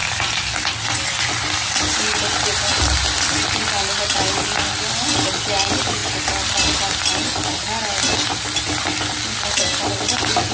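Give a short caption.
Chopped green chillies sizzling in hot oil in a metal kadhai, stirred with a steel spatula that scrapes and clicks against the pan over a steady frying hiss.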